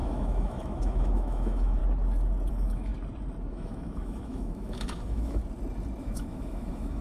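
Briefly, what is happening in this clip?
Steady low hum inside a car's cabin under the mouth sounds of eating, chewing and smacking, with scattered clicks and rustles.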